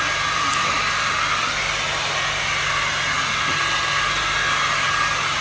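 Steady whirring drone of an electric blower running, with a low hum under it.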